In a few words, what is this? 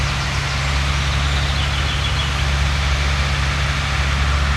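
tractor engine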